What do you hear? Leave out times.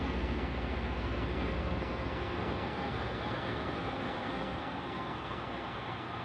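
Railroad train on the move.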